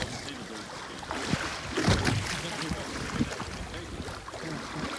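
Sea and wind noise heard from a small boat on choppy water, with wind buffeting the microphone and a louder rush about two seconds in. Muffled voices are faintly audible underneath.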